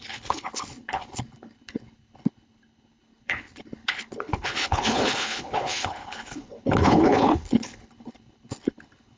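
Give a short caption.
A picture book being handled and opened: rustling and scraping of the cover and pages.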